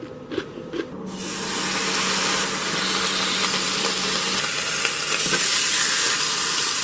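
Meat, onion and green pepper frying in a small rectangular pan, sizzling hard as sauce is poured over them. The sizzle starts about half a second in after a few light clicks and cuts off suddenly near the end.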